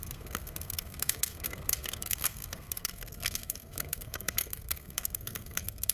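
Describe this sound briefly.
Rain falling: a dense, steady patter of drops ticking over a soft hiss, with a few louder single drops.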